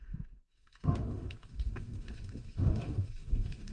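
Sea water washing around a camera at the surface, a short lull, then from about a second in a muffled underwater rushing with bubbles and ticks as the diver ducks under.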